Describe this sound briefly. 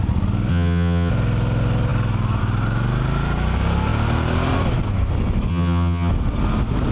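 Motorcycle engine pulling away and accelerating through the gears.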